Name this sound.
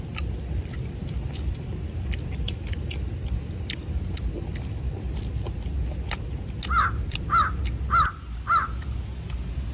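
crow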